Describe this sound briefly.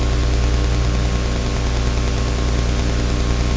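Steady electrical hum with a stack of overtones under an even hiss, with no game or crowd sound: the noise floor of an old videotape recording.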